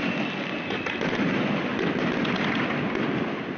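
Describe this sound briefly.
Japanese fireworks display firing a rapid star mine barrage: shells launch and burst in quick succession with sharp bangs and crackle.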